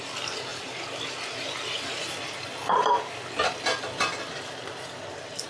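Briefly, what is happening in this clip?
Masoor dal and cabbage in water sizzling steadily in a hot stainless-steel pan as it heats toward a boil.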